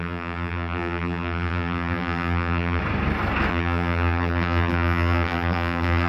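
Tractor engine running steadily as the mounted reversible plough is turned over, with a few light clicks and knocks in the second half.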